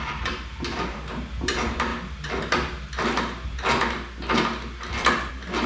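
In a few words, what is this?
ratchet wrench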